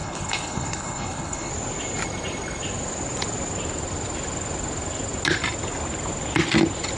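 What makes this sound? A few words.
digging tool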